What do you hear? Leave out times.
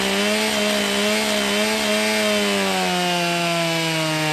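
Large 90cc two-stroke chainsaws, the first a Stihl MS 660, on a dynamometer pull. Each saw idles, snaps to full throttle.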